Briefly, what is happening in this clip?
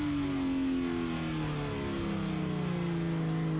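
A race car engine running hard under load, its pitch changing with throttle and gears.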